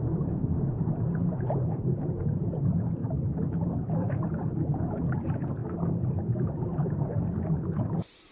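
Underwater ambience over a coral reef: a steady low rumble with dense crackling clicks. Near the end it cuts off abruptly to a much quieter ambience with faint high chirping.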